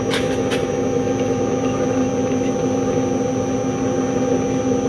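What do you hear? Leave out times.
Milling machine running with a steady hum made of several fixed tones.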